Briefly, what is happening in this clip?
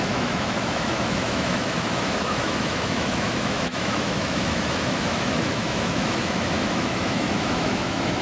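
Waterfall plunging into its pool in a single drop: a steady, unbroken rush of falling water.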